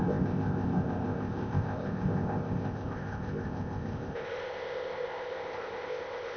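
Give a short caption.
Boat engine running steadily at sea.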